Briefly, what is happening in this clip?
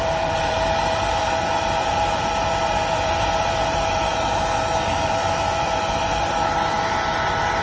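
Hair dryer running steadily, a constant hum with a few fixed tones over the rush of air.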